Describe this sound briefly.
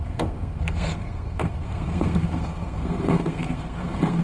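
Reproduction record player being handled around its turntable and red vinyl record: irregular sharp clicks and knocks, about nine of them, over a steady low hum.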